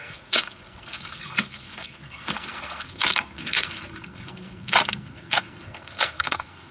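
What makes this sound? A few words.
pouring water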